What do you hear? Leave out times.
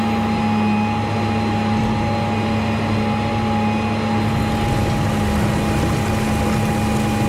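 Tractor engine running steadily under load in the field.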